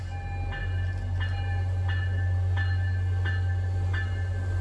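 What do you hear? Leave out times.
Diesel passenger locomotive drawing near on the station track.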